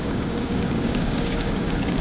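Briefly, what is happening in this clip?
Automatic tunnel car wash heard from inside the car during the foam stage: a steady rumble of wash machinery and spray on the body, with a faint steady hum and light crackling ticks.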